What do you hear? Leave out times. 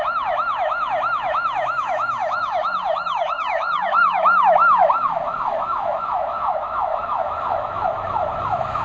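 Fire engine sirens on appliances responding.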